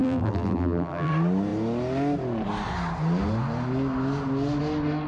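A drift car's engine revs rise and fall several times as it slides sideways, mixed with tyre squeal. Later the revs hold fairly steady, and a short sharp noise comes near the end.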